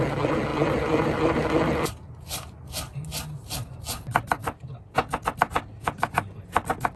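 Knife chopping on a cutting board in quick runs of taps. Before that, a steady rushing noise cuts off about one and a half seconds in.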